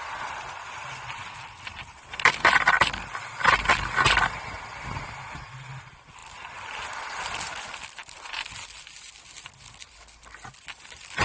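Skis sliding and scraping over packed snow. The hiss runs steadily, with louder, rougher bursts about two and a half to four and a half seconds in and again near the end.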